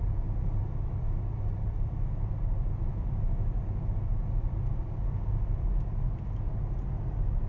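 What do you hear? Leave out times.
Steady low rumble of a car in motion, with its road and engine noise unbroken throughout.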